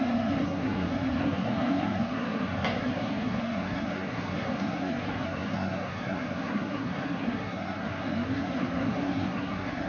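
Caterpillar 320D hydraulic excavator's diesel engine running steadily under working load as the boom and arm reach out and down, with a light knock about two and a half seconds in; the engine gets louder near the end.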